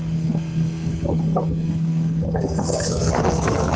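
Speedboat motor running steadily at speed, with water and wind rushing past the hull. About two and a half seconds in, the engine tone drops back and the hiss of water along the side grows louder.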